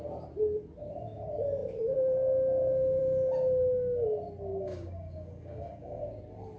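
Puter pelung (ringneck dove) cooing: a few short notes, then one long coo held level for about two seconds that drops in pitch at its end, followed by softer notes. A few sharp clicks sound over it.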